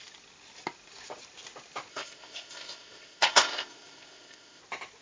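Scattered light taps and clicks of small craft items being handled and set down on a wooden worktable, with one louder clatter about three and a half seconds in.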